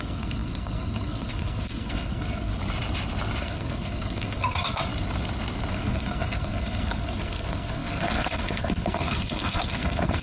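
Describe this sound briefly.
Wooden spoon stirring chicken pieces in tomato sauce in a stainless steel pot, knocking and scraping against the pot in several spells, over a steady low sizzle of frying.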